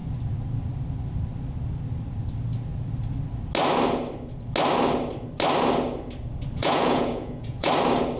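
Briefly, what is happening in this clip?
.22 Walther GSP target pistol shots in an indoor range, heard from near the target.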